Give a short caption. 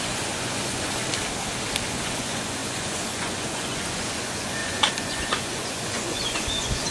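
Steady rush of running water.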